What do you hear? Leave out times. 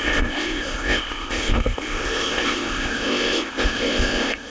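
Dirt bike engine running as it rides a rough trail.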